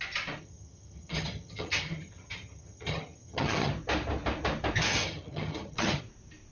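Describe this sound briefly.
Locks and bolts of a metal door and security gate being unlocked and drawn back by hand: a string of metallic clicks, clanks and rattles.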